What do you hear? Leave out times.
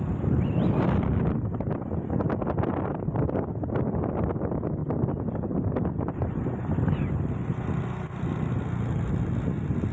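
Wind buffeting the microphone over the steady rumble of a moving road vehicle's engine and tyres.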